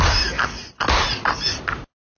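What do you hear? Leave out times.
High-pitched laughter in several runs of quick 'ha-ha' pulses.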